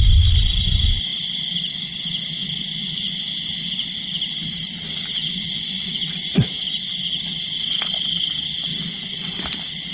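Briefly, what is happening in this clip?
Steady night chorus of crickets and other insects, several high trills layered over one another.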